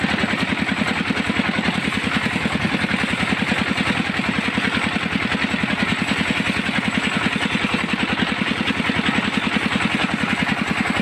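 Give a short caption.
Engine of a mobile rice-huller vehicle running steadily as it drives, with a fast, even firing beat.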